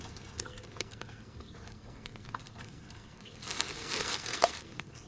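Lumps of charcoal clicking and knocking as they are set into a clay charcoal stove, with a louder hissing rush lasting about a second near the middle.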